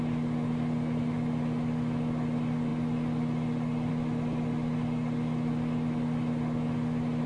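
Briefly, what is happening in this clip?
Microwave oven running with a steady, unchanging low hum.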